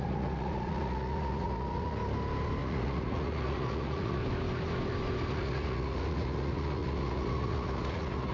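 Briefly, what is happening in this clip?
Honda GX270 single-cylinder four-stroke engine of a SodiKart RT10 rental go-kart running under throttle on track, heard onboard. Its pitch climbs along the straights and drops for the corners.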